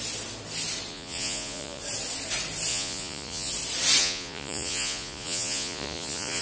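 Chalk writing on a blackboard: a run of short scratchy strokes, a few each second, as letters are written.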